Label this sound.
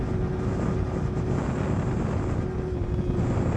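motorcycle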